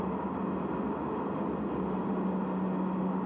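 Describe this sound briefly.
Sanriku Railway 36-series diesel railcar running at speed through a tunnel, heard from inside the car: a steady, loud rumble of engine and wheels on rail with a constant low hum.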